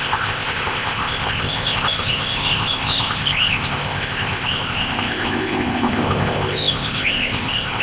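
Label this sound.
stream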